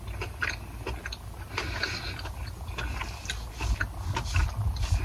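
A person chewing a large, sticky, sugar-coated gummy candy: faint, irregular mouth clicks and smacks.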